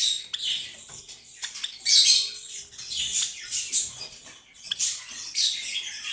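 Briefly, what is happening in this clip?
Silver Java sparrow chirping: a long run of short, high twittering notes.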